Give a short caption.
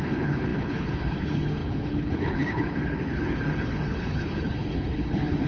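Oil-train tank cars rolling past: a steady rumble of steel wheels on the rails with the clatter of wheel trucks, and faint high wheel squeals now and then.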